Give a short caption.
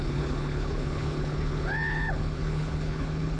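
BMW G310GS single-cylinder engine running steadily while the motorcycle cruises, under a steady rush of wind noise on the handlebar-mounted camera.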